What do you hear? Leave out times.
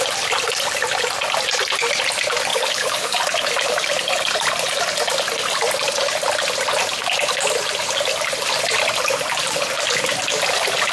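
Water trickling and splashing steadily into a shallow pool.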